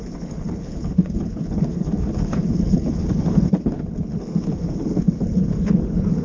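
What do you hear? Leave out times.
Luge cart's wheels rumbling and clattering over a concrete track, with wind buffeting the microphone.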